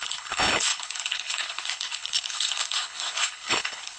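Plastic wrapping crinkling as a stack of game cards is handled and unwrapped, with a sharp click about a second in.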